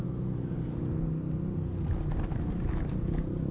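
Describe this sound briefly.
A motor vehicle's engine running close by, its pitch shifting up and down.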